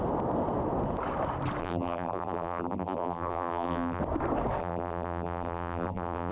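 Sea water rushing and splashing over a surfboard-mounted camera as the board moves through small waves, with wind buffeting the microphone. The rush is loud, steady and muffled.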